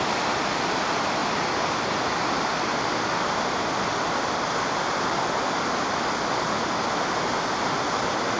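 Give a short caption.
A waterfall cascading over rock ledges: a loud, steady, even rush of falling water.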